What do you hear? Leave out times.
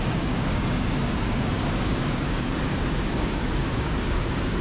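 Mountain creek whitewater rushing through a narrow rock gorge: a loud, steady rush of water that does not let up.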